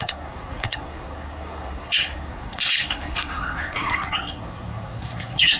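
Budgerigars calling in a cage: short sharp chirps, two near the start and two more about a second in, single chirps at about two and three seconds, a softer warbling chatter in the middle, and a quick cluster of chirps near the end.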